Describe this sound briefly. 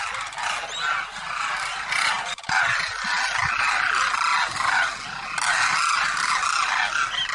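A flock of demoiselle cranes calling, with many short calls overlapping without a break.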